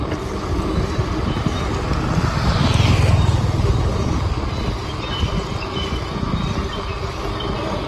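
A small motorbike approaching and passing close by: its engine rises to its loudest about two and a half seconds in, then falls in pitch and fades. Steady wind and road noise from riding a bicycle runs underneath.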